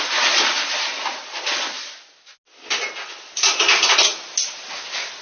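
Fabric rustling and soft clicks and knocks as backpacking gear is handled: a backpack being opened and straps worked. The sound cuts out briefly just before the middle.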